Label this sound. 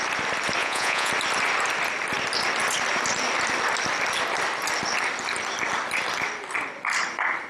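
applause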